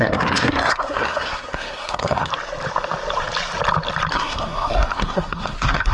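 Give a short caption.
Seawater splashing and gurgling close up as a person plunges into the sea and surfaces.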